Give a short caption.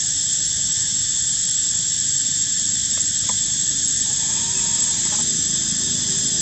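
A steady, high-pitched insect drone that never breaks, with a fainter band below it and a low rumble underneath, and a few faint ticks.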